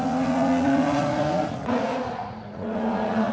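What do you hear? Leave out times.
BMW E30 3 Series rally car driven hard, its engine revving up and dropping back many times through gear changes. Tyres squeal as it slides through corners.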